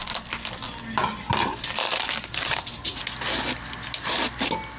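A knife crunching through a raw head of cabbage, then a hand-held slicer shredding the cabbage in quick, crisp strokes.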